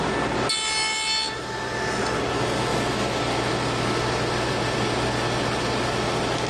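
Table saw running with a steady hum while a box-joint finger is cut in a wooden hinge blank: a brief high whine about half a second in as the blade passes through the wood, then the blade spins free between cuts.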